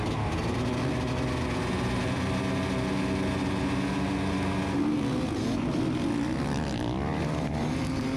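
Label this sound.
motorcycle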